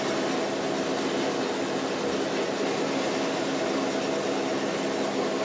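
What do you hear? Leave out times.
Vapor blasting cabinet running, its nozzle spraying a hissing jet of water and abrasive at a brake caliper bracket to strip it clean. A steady mechanical hum runs underneath the hiss.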